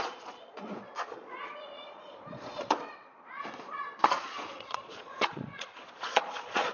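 A long-handled ice chopper striking and breaking up packed snow and ice on pavement: a run of sharp chops, a little under one a second. Children's voices are heard between the strikes.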